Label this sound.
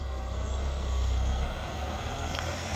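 van engine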